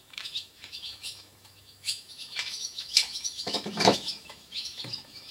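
Small birds chirping repeatedly in the background, with a few light handling knocks; the loudest, about three and a half seconds in, is the plastic chainsaw bar cover being set down on a wooden table.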